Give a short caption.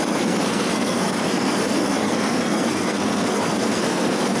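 Steady rush of water pouring through an opened canal dam gate, an even, unbroken noise.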